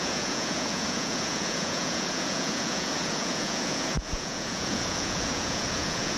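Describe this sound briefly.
Rushing water of a rocky mountain river running over rapids, a loud, steady roar.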